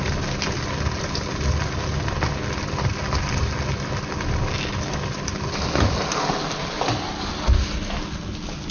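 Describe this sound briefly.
Tomato, egg and red bean mixture sizzling and frying in a pan, with a spatula scraping and clicking against the pan.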